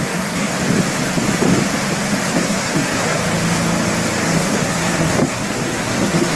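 Yamaha 250 V6 outboard motor running steadily under way, its drone mixed with the rush of the churning wake and wind on the microphone. A single sharp thump about five seconds in.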